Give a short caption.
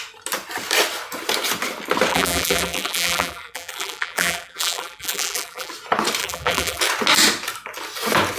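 Clear rigid plastic blister pack being opened by hand: irregular crackles, clicks and snaps of the plastic.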